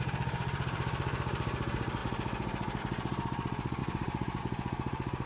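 Walk-behind tractor (motoblock) engine running steadily under way, with an even, rapid pulse.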